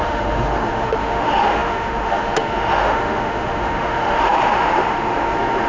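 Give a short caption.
Steady road and engine noise of a moving car, heard from inside the cabin.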